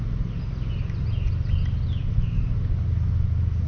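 Steady low hum with faint bird chirps in the middle, and two light clicks close together near the end.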